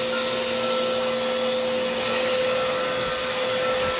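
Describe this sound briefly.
A Dirt Devil Clean Path upright vacuum cleaner, fitted with a new drive belt, switched on.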